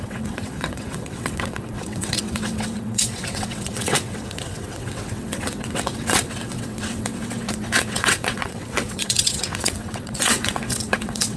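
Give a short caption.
Brown packing tape being peeled and paper and plastic wrapping torn off a long parcel: crinkling and rustling on and off, with a few sharp rips.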